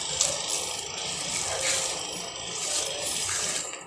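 A spatula scraping and stirring a thick, crumbly mixture of grated paneer and milk powder around a kadhai, in repeated rasping strokes.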